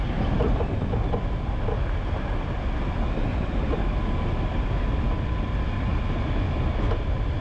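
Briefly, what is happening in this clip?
Off-road vehicle driving on a gravel dirt road: steady noise of the engine and the tyres on gravel.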